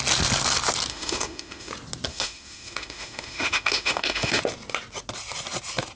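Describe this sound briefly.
Clear plastic wrapping being torn and peeled off a small cardboard box, with irregular sharp crinkles and crackles.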